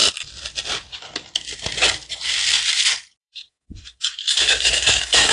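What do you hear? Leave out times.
Garden foam block being cut, giving a dry, staticky rasp full of fine crackles.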